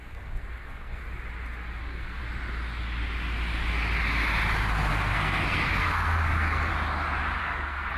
Munchner Straße, Munich Germany - walking on the Road
walking on the Road, Traffic Sound, Birdsong